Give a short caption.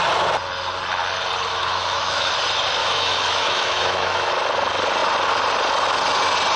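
Airbus H225M Super Cougar helicopter in low flight: steady, loud rotor and twin-turbine engine noise.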